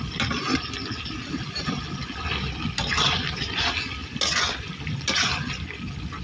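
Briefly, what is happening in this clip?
Chicken and potato curry simmering and bubbling in a steel kadai, with a spatula scraping and clinking against the pan now and then.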